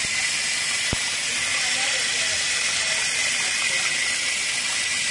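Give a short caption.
Water pouring from a hose or pipe over a large fish and splashing into a metal pot, a steady hiss.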